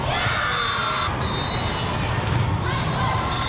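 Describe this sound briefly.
Echoing din of a large hall full of indoor volleyball games: players calling and shouting, with scattered sharp thuds of balls being struck and bouncing, over a steady crowd murmur.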